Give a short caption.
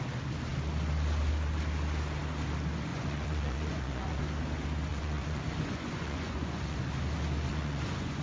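A sightseeing boat's engine rumbling steadily as it cruises, with its wake churning and hissing behind the stern. Wind buffets the microphone, making the low rumble swell and dip.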